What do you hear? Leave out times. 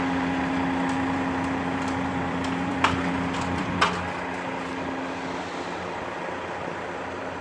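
Freightliner semi tractor's diesel engine idling steadily, a low even hum.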